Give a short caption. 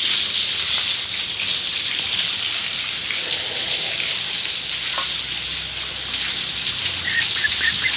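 A stream of water pouring and splashing in a steady hiss as a freshly cast concrete roof slab is soaked to cure it before ceiling plaster.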